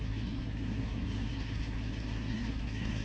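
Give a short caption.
Caterpillar D11 bulldozer's large diesel engine running steadily under load as the dozer pushes soil into a gully.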